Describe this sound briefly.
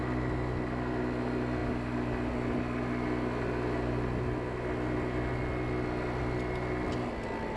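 50cc scooter engine running at a steady cruising speed.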